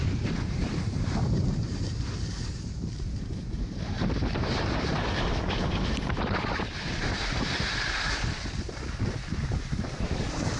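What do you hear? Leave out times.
Wind rushing over an action-camera microphone, mixed with the hiss and scrape of sliding over packed snow on a downhill snowscoot run.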